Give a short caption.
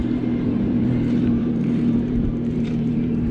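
Steady low drone of a motorboat's engine running at an even pitch.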